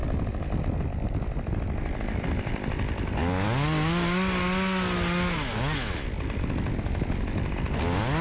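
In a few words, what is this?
chainsaw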